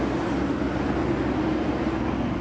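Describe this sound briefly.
Outdoor town noise: a quiet hum.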